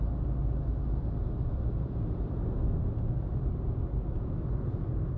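Steady road and wind noise inside a car cruising at highway speed, a constant low noise.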